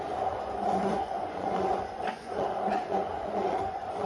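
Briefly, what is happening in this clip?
Handheld stick blender running steadily in a tall jug, puréeing a thick yogurt-and-spice marinade, with occasional clicks as the blade churns.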